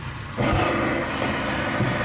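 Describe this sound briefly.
Several metal-bodied F026 fidget spinners on ball bearings, flicked into motion by hand after a few clicks and knocks of handling.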